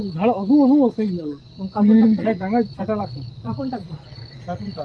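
Crickets chirping in a steady, regularly pulsing high trill, under louder voices talking.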